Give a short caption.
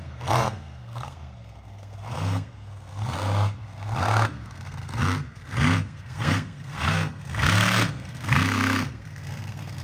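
Monster truck engine revving in repeated short throttle blips.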